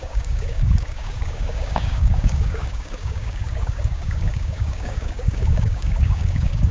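Wind buffeting the microphone: a gusting low rumble that rises and falls, over a faint trickle of shallow running water.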